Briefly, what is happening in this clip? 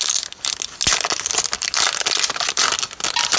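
Foil wrapper of a Yu-Gi-Oh trading card booster pack crinkling and tearing as it is ripped open by hand.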